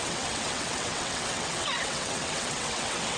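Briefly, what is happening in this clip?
Steady rush of a waterfall and creek cascading over rock, with a few short screeching calls from sulphur-crested cockatoos.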